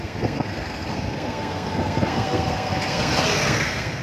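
Riding a motor scooter through town traffic: a steady mix of engine and road noise, with wind rumbling on the microphone.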